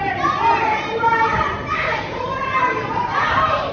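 Children's voices, talking and calling out, run continuously and fade just after the end.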